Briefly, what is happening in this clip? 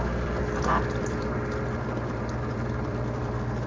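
A click.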